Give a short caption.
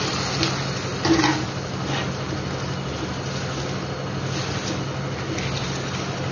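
Tomato, onion and spice mixture cooking in water in an aluminium kadai on a gas flame, with a steady sizzle. A metal spoon stirs it, clicking and scraping against the pan a few times.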